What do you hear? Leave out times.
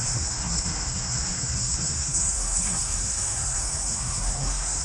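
Steady, high-pitched outdoor insect chorus that holds one even pitch throughout, over a low rumble.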